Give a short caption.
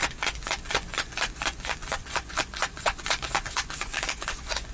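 Tarot cards being shuffled overhand by hand.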